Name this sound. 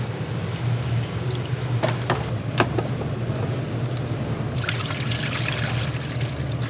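pouring liquid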